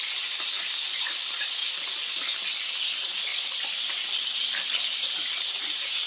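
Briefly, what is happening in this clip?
Sliced duck sizzling steadily in a frying pan, with a few light clicks of spoon and chopsticks against bowls.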